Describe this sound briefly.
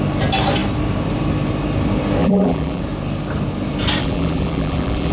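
Restaurant kitchen clatter: plates, pots and cutlery clinking and knocking now and then over a steady hum.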